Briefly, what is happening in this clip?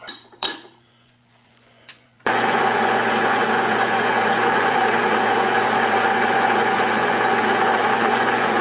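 A few sharp knocks as hands work at the lathe's collet chuck.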